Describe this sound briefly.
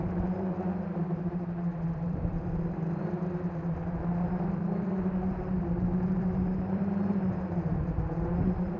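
450-size quadcopter's motors and propellers whirring steadily, picked up by a camera mounted on the frame.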